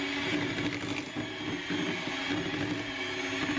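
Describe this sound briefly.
Electric hand mixer beating flour into a stiff butter-and-egg cookie dough, its motor running with a steady whine.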